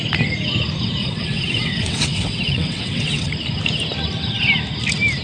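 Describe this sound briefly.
Outdoor grassland ambience: a steady, high pulsing insect trill runs throughout, with scattered short bird chirps.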